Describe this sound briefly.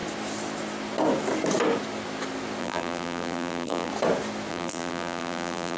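Wooden hand screw clamp and a turned wooden cylinder being handled on a cast-iron table saw top: scattered knocks and clicks of wood on wood and metal as the work is unclamped, turned and clamped again.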